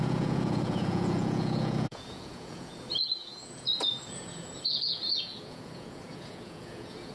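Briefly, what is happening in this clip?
A small engine drones steadily with a pulsing beat.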